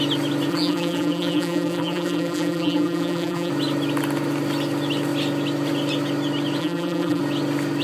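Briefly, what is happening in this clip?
A brood of day-old Red Ranger chicks peeping continuously, many short high cheeps overlapping, over a steady low hum.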